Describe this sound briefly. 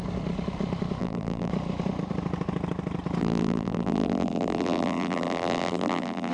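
2007 Kawasaki KX250F's single-cylinder four-stroke engine being ridden hard, its pitch climbing and dropping again and again as the throttle is opened and closed, including through a wheelie.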